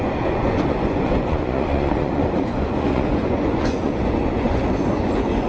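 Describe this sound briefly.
Freight train's container wagons rolling past close by: a steady loud rumble and clatter of steel wheels on the rails.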